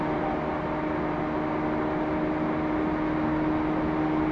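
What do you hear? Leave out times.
Running noise inside a JR East E235-1000 series motor car at speed: a steady rumble of wheels on the rails under the whine of the MT79 traction motors and gears, which rises slowly in pitch.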